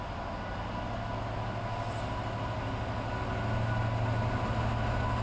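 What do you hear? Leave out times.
GBRf Class 66 diesel-electric locomotive.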